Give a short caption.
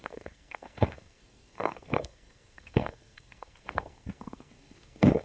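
A person gulping Filgood Extra, a carbonated low-malt beer, from a can.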